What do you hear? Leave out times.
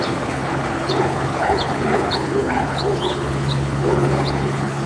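Animal calls.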